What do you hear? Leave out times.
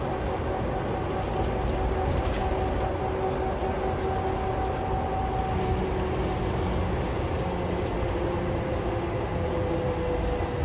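Scania K320UA articulated city bus on the move, heard from inside the passenger cabin: a steady low engine and road drone with whines that rise and fall in pitch, and faint interior rattles.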